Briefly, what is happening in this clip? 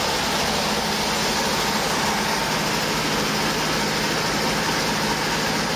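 2016 Detroit Diesel DD15 heavy-duty inline-six diesel engine running steadily on a test stand, a loud, even diesel clatter and hum that the seller says runs excellent.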